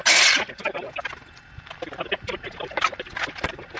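Pallet lumber being handled: a brief loud rasp near the start, then scattered light knocks and clatter of wood.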